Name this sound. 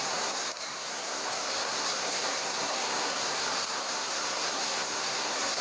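rain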